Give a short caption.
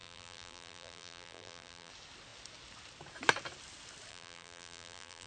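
Prawns sizzling steadily on a hot stone slab over a wood fire, with scattered small pops and crackles.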